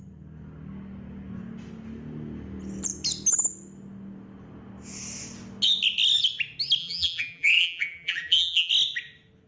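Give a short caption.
Orange-headed thrush (anis merah) singing loudly in bursts of varied, fast whistled phrases.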